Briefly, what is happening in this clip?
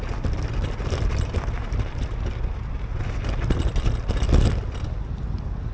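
Wind buffeting the microphone, a steady low rumble.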